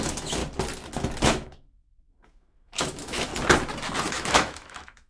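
Small bathroom sliding door slid along its track twice, once each way, each run about two seconds long and ending in a knock as the door hits its stop.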